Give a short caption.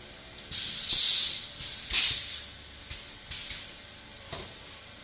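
Filling machine dispensing boiled brown cabbage through a hand-held hose nozzle, with short hissing bursts as each portion is released.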